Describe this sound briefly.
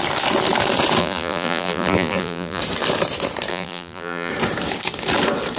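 Small clear plastic bag crinkling as it is handled and opened by hand.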